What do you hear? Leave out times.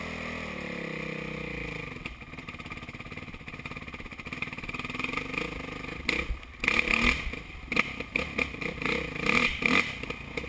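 Dirt bike engine running and revving up and down while riding over rough, rocky ground.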